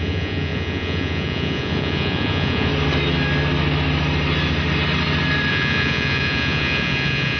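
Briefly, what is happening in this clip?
Ferris IS 3200Z zero-turn mower's engine running steadily under load as it cuts grass, with a steady low hum.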